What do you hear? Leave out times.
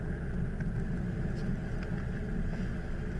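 Car engine and tyre noise heard from inside the cabin while driving, a steady low rumble.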